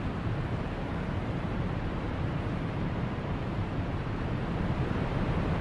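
Waterfall pouring over a rock ledge into a pool: a steady rush of falling, splashing water.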